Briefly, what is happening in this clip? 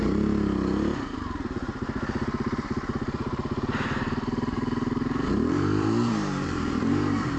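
Enduro dirt bike engine revving up and falling back again and again.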